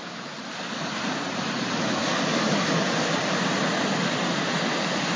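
Sea surf: small waves breaking and washing up a sand and pebble beach, the rush of water swelling about half a second in and staying strong.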